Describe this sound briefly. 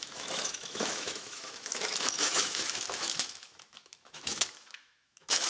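A LEGO set's cardboard box being opened and handled: scraping and rustling of cardboard and the crinkle of plastic parts bags.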